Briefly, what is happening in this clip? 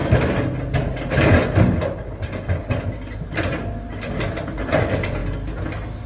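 Cat 320 hydraulic excavator's diesel engine running steadily while its bucket digs into rocky soil, with irregular knocks and scrapes of stones against the steel bucket.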